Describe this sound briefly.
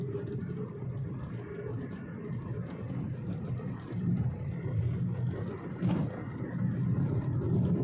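Motor vehicle running steadily, a low engine and road rumble that swells and eases.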